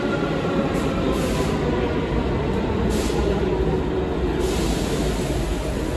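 New York City subway train moving through an underground station on the far track, with a steady rumble of wheels and running gear. Short high hisses come in about three and four seconds in.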